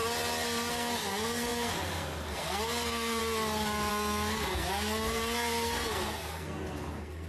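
Petrol chainsaw held at high revs while cutting through the yew, dipping briefly three times and then dropping back about six seconds in.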